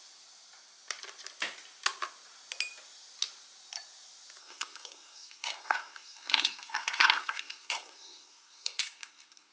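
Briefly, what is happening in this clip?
Scattered light clicks and rustling as almonds, candied nuts and chocolate pieces are dropped by hand onto bowls of yogurt.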